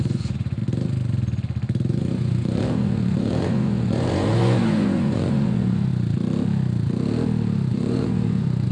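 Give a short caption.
Suzuki Smash 110's single-cylinder four-stroke engine being kick-started.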